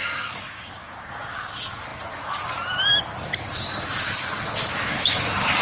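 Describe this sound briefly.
Baby macaque giving distress calls.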